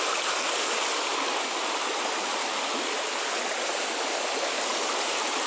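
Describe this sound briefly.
River water rushing steadily over rocks and small rapids.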